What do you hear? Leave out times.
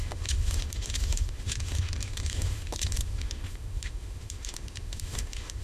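Metal climbing hardware (carabiners and rope devices on a tree-climbing harness) clinking and clicking as gloved hands handle it.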